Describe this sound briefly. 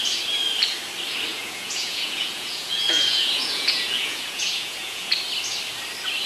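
Dawn chorus of many songbirds in northern woodland: overlapping short high chirps, trills and whistled phrases.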